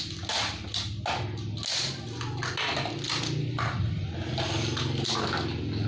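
Hard plastic toys and a plastic basket being handled, knocking and clattering on a tiled floor in irregular clacks about every half second.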